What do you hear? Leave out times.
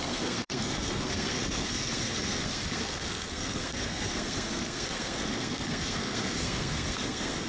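Steady rushing noise of a dog sled running over packed snow, the runners hissing and rumbling, mixed with wind buffeting the microphone.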